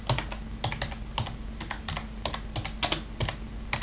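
Typing on a computer keyboard: irregular keystroke clicks, about three to four a second, over a faint steady low hum.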